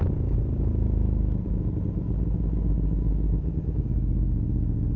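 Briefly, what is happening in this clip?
Motorcycle engine heard from the rider's own bike on the move, its pitch repeatedly climbing under acceleration and dropping back at gear changes, over a steady rush of wind and road noise.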